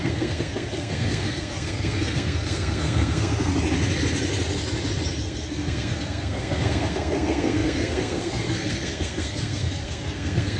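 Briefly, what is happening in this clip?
A long train of loaded coal gondolas rolling past at speed: a steady, heavy rumble of steel wheels on rail, with wheels clicking over the rail joints throughout.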